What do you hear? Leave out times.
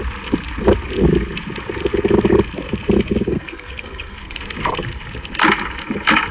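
Underwater noise picked up through an action camera's housing.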